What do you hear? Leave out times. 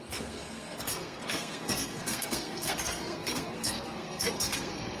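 PET bottle blow moulding machine running, its preform transfer mechanism making a rapid, irregular clatter of sharp mechanical clicks over a steady hum.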